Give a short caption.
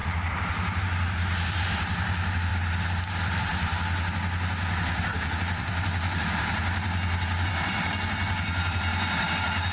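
Diesel freight locomotives approaching with a steady low engine drone.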